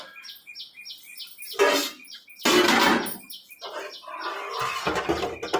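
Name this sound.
bird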